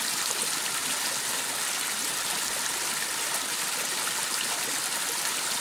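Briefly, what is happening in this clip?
Small mountain stream rushing and splashing over rocks in a steady, unbroken flow.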